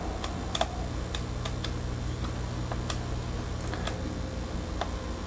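A handful of faint, irregularly spaced light ticks over a steady low hum.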